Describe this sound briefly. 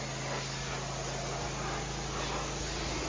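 A pressure washer running steadily, its high-pressure water jet hissing as it sprays the wooden deck stairs, the spray noise changing as the wand moves over the boards.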